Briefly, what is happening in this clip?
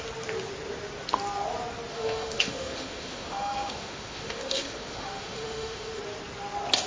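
Close-up wet chewing of soft idli soaked in sambar and coconut chutney: moist squishing with scattered sharp mouth clicks.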